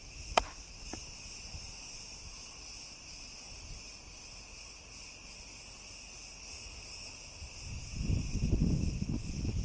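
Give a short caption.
Steady, high-pitched chorus of insects chirring.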